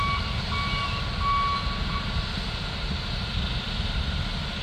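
A vehicle's backup alarm beeps three times in the first two seconds and then stops, over a steady low engine rumble.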